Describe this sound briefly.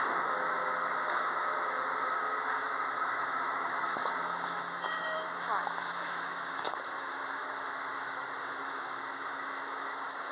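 ThyssenKrupp hydraulic elevator running during a ride.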